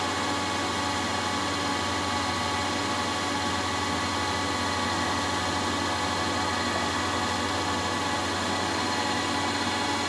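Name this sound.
lathe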